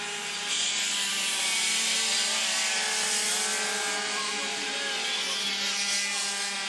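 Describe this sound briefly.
Several 50cc two-stroke racing mopeds and scooters running hard on track, their engine notes overlapping and wavering up and down in pitch as they pass and change speed.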